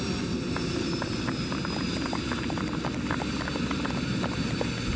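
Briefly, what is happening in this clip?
Scale-model Kamov Ka-52 helicopter on the ground with its coaxial rotors spinning down: a steady rushing rotor sound under a high whine that slowly falls in pitch as the drive winds down.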